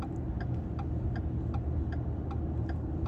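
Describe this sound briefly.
Road noise inside a moving pickup's cabin: a steady low rumble of engine and tyres at highway speed.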